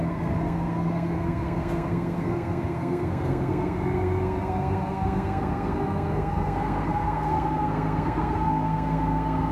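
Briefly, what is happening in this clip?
Electric metro train running on an elevated track, heard from inside the carriage.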